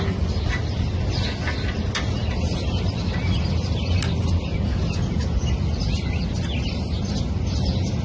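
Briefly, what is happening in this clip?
Outdoor ambience: a steady low rumble with faint bird chirps and a few light clicks.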